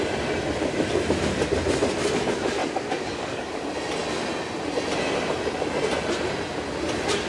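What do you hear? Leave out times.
A train's cars rolling past at speed, a steady rolling noise with wheels clacking over the rail joints.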